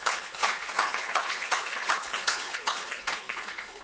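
Audience applauding, a dense patter of clapping that thins out and stops near the end.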